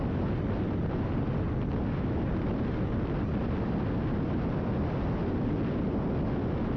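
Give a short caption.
UTV (side-by-side) driving along a sandy dirt track: a steady, loud rush of engine and tyre noise mixed with wind buffeting the microphone.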